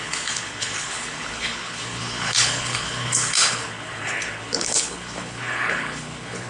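Handling noise of a plastic guide sticker being peeled and pressed onto a GoPro's lens cover: light crinkling with two sharp clicks about a second apart and a few smaller ones later, over a low steady hum.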